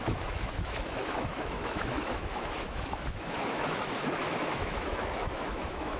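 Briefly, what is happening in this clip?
Steady rush of river current around a moving canoe as it runs through a shallow riffle, with wind buffeting the microphone.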